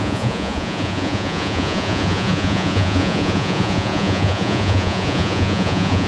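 Steady, loud mechanical hum over an even rushing noise. About half a second in, the deep rumble drops away and a slightly higher hum takes over.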